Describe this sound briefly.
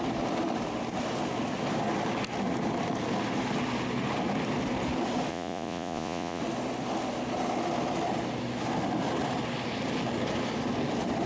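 A dog sled moving over packed snow: a continuous rumble and scrape of the runners.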